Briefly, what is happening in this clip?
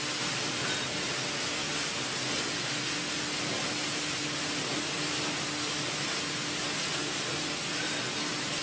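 Plastic washing line machinery running steadily in a factory hall: a constant, even hiss with a steady hum under it and no let-up.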